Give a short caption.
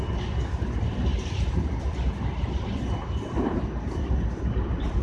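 Running noise of a JR West Special Rapid electric train at speed, heard from the front of the train: a steady low rumble of wheels on rail with irregular light clicks and knocks.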